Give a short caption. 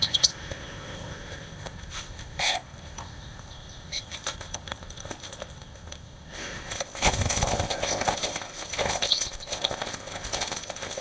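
A caged European goldfinch gives short, high chirps and beats its wings about the cage, with sharp clicks as it knocks the bars, over a low engine hum from street traffic.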